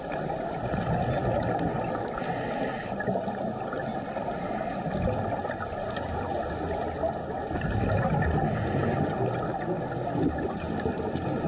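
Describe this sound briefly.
Underwater sound as picked up among scuba divers: a steady, deep rush of water noise.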